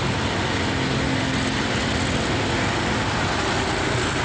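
Electric commuter train rolling slowly through a station: a steady running noise of wheels on rails with a low motor hum underneath.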